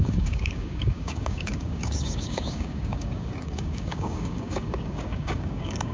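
Kittens crunching dry kibble, irregular sharp crunches of pellets being bitten, with pellets scraping on a plastic tray.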